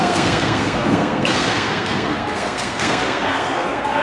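Ball hockey play on a plastic tile court: thuds and taps of sticks, ball and feet, in several noisy surges, with voices in the background.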